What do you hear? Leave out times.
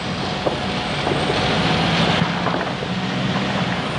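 Fireworks going off in the distance: scattered bangs and crackles over a steady rushing noise.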